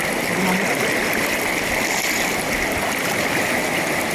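River water flowing steadily past the bank.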